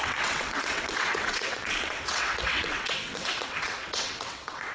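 Audience applauding, the clapping thinning out and getting quieter toward the end.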